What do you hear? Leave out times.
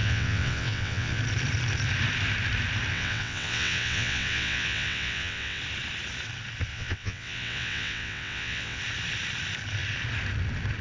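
Steady wind rushing over the camera's microphone while descending under an open parachute canopy.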